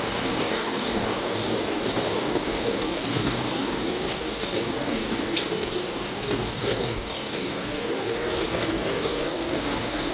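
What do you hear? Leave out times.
Faller AMS slot cars' small electric motors whirring as the cars run along the plastic track, swelling at times as a car passes close.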